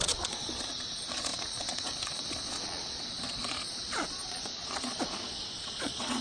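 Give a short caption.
Steady high-pitched insect chorus throughout.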